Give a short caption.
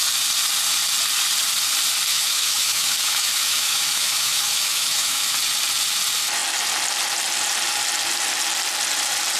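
Ground-chuck burger patties sizzling in olive oil in a stainless steel frying pan.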